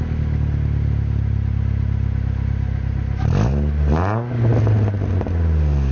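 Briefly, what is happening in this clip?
Nissan Sentra SE-R's QR25DE 2.5-litre four-cylinder heard at the exhaust, idling and revved in a few blips that sweep up and fall back.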